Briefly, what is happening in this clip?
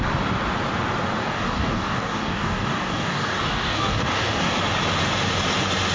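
Road vehicle noise.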